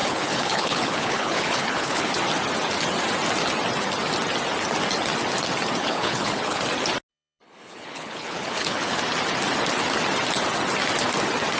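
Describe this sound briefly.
Steady rain falling, a dense hiss with many individual drops ticking sharply on a hard surface.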